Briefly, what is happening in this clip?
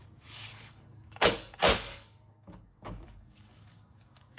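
Cordless power ratchet running in several short bursts on an oil drain plug, loosening it, with clicks and knocks of the tool and socket being handled between bursts. A faint steady low hum underneath.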